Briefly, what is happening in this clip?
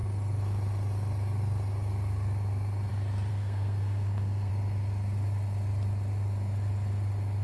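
Huatalehon K18 mini OCA vacuum laminating machine running a lamination cycle on a phone screen, giving a steady low hum at an even level.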